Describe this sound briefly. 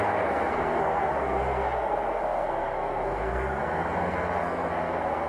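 UAZ-469 off-roader's engine revving up and dropping back in about three surges as the 4x4 pulls itself out of a muddy, water-filled rut.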